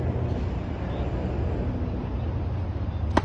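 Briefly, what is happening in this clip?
Wind buffeting the microphone, a steady low rumble.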